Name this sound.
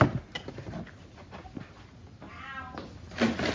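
cat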